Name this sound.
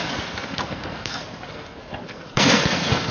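fireworks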